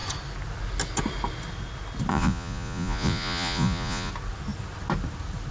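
Hand screwdriver working a screw in the sheet-metal case of a voltage stabilizer: scattered light clicks and scrapes of the tip in the screw head, with one sharper click about five seconds in. The screw is spinning in place without backing out.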